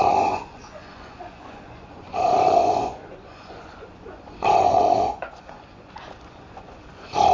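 Exaggerated stage snoring by a young actor lying in bed: four loud, drawn-out snores about two and a half seconds apart.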